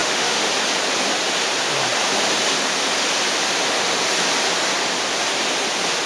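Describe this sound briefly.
Steady, even rushing hiss with no pitch, strongest in the upper range and with little deep rumble, keeping the same level throughout.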